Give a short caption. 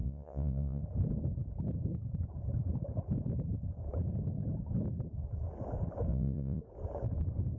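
Muffled underwater water noise: a steady low rush of water moving around a camera held just below the surface.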